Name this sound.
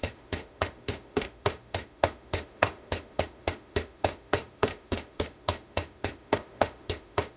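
meat mallet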